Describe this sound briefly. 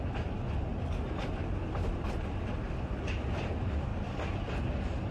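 Small joy-ride train running along its track: a steady low rumble with the wheels clicking at irregular intervals.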